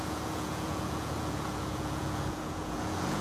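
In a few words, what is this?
van engine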